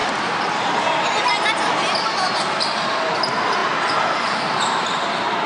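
A basketball bouncing on an indoor court over the steady hubbub of voices in a large hall.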